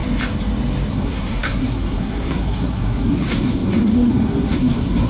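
Short curved grooming scissors snipping a dog's long coat at the base of the ear: about six quiet, single snips, irregularly spaced a second or so apart.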